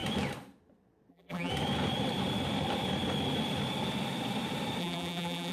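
Food processor motor pulsed once briefly, then after a short pause switched on again and running steadily with a high whine. Its blade is cutting cold butter into almond flour and flax seed to make coarse crumbs.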